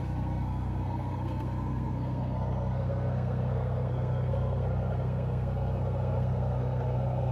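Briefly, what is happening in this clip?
Fishing boat's engine running steadily with a low hum, over the rush of water along the hull.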